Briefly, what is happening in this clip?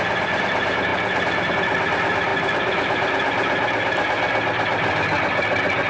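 Stainless-steel industrial basket centrifuge running: a loud, steady machine hum with several steady whining tones and a fine fast rattle.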